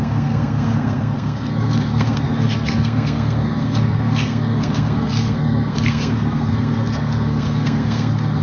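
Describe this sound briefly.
A vehicle engine idling steadily.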